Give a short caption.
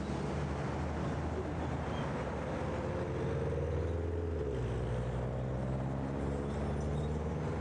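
Airbus A330-300 airliner on final approach, its twin turbofan engines giving a steady jet drone with a low hum that swells and wavers as the jet comes in low overhead.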